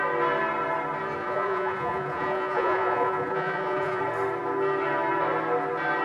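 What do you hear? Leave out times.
Bremen Cathedral's large church bells pealing, several bells swinging and striking over one another in a continuous, overlapping ring.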